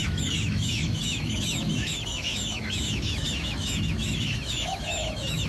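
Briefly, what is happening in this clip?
Continuous, rapid high-pitched chirping of young birds, many short descending peeps overlapping, over a low rumble.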